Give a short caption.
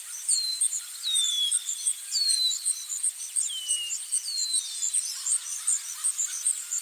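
Ambient forest recording.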